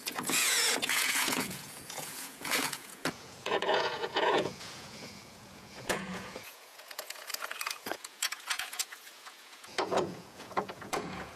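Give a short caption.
Cordless drill driving a screw into wood to fasten a stainless steel ball-stud bracket.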